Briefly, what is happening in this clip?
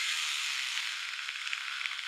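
O.S. 25FX two-stroke glow (nitro) engine turning a 9x6 propeller, running at high revs, its pitch sagging and climbing back a few times as the throttle is eased and reopened.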